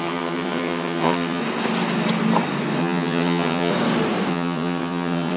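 Steady background noise with two light clicks of a cardboard box being handled, about one and two and a half seconds in.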